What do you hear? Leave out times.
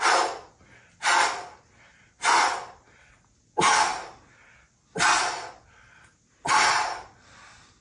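A man breathing hard through a set of dumbbell hammer curls.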